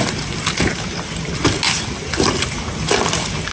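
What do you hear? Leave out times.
A hiker's boots and trekking poles on loose glacier moraine rock: faint, irregular crunches and clicks of stones underfoot and pole tips striking rock.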